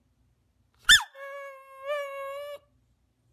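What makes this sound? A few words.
dog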